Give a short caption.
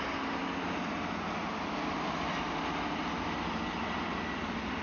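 Class 769 bi-mode multiple unit passing through the station, its engine and wheels on the rails making a steady, loud running noise.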